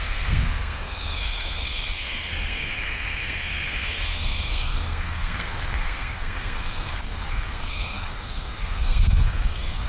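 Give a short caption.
Aerosol spray paint can hissing in long continuous sprays during the fill-in of a graffiti piece.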